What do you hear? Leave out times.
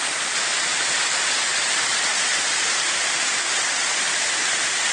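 Small forest waterfall cascading over rocks: a steady, loud rush of water.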